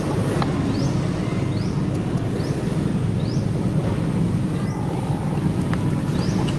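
Outdoor ambience: a steady low rumble under a short, high, rising chirp from a small creature, repeated every second or so, with a few faint clicks.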